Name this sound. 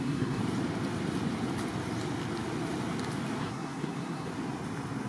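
ambient noise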